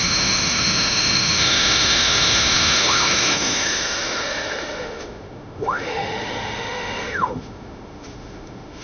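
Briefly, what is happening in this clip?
CNC mill's spindle and 8 mm end mill cutting a slot in aluminum plate, with a steady hiss from the air-mist coolant sprayer.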